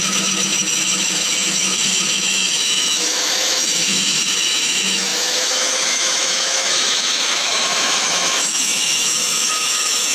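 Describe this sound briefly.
A high-speed handheld power tool cutting away plastic hot enough to burn it. Its motor whine sags a little each time the bit bites and picks up again, under a loud cutting hiss.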